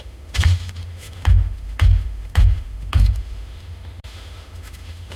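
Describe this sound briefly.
The back of a hatchet head pounding a sharpened green-wood stake into the ground.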